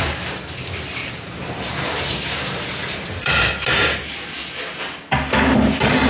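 Heavy steel cleavers and knives clanking against each other and clattering onto the tiled counter and cutting board. There are a couple of ringing clangs about three and a half seconds in, then louder clattering around six seconds.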